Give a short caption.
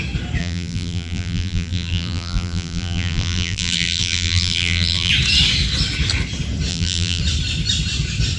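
Outdoor ambience: birds chirping in the background, with scattered small clicks and rustles over a low steady rumble.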